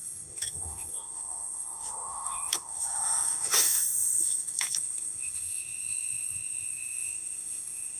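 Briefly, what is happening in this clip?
A steady high-pitched insect chorus.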